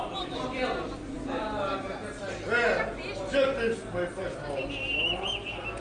(binaural) standing near a bar where Monte toboggan sled drivers hang out while waiting for customers or taking a break. a bit later into the recording moving towards the place where the ride starts. a few tourist decide to take a ride.